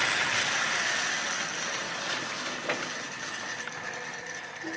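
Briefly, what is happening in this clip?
Model train running round the layout: a tank locomotive's electric motor whirring and a long rake of open wagons rattling over the track.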